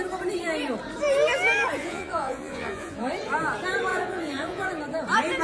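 Several people talking over one another, lively chatter in a large hall.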